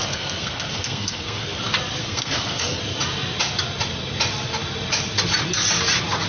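A metal spatula tapping and scraping on a flat steel griddle in sharp, irregular clicks, over a steady low background rumble. A short horn-like tone sounds near the end.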